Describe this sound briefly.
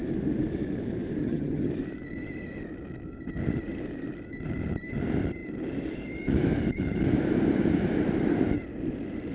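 Airflow buffeting the camera microphone during a tandem paraglider flight.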